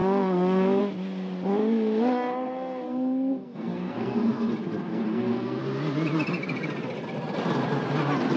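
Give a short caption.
Rally cars accelerating hard, the engine note climbing and dropping back with each quick upshift, over several separate passes. Among them are a Subaru Impreza WRC and a Mk1 Ford Escort.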